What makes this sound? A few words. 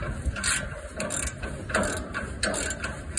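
ratchet wrench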